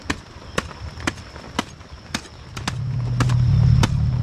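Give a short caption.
A hoe chopping into dry, clumpy soil.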